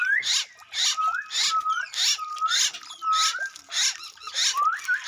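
Animal calls: a rasping call repeated about twice a second, over a wavering whistled tone that breaks into a quick run of short rising notes near the end.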